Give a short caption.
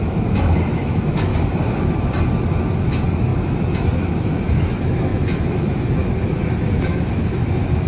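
Inside an R46 subway car running through a tunnel: a steady, loud rumble of the wheels on the rails.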